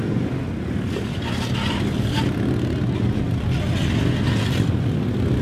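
Several Harley-Davidson police motorcycles' V-twin engines running at low speed as they are ridden through tight turns, a steady low rumble.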